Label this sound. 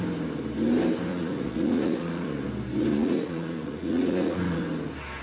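car exhaust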